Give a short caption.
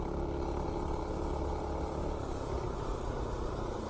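Mini bike's single-cylinder Predator 212-block engine, with stock pipe and carb, running hard at high revs under load; the tall gearing keeps it short of its 6,000 rpm rev limiter.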